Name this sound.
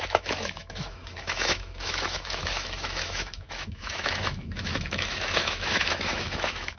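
paper wrapping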